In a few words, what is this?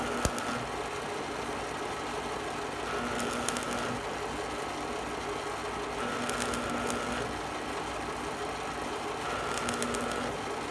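welding arc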